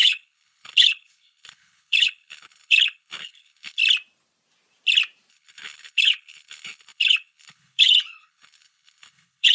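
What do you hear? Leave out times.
Budgerigar calling: after a brief pause, a short burst of chatter.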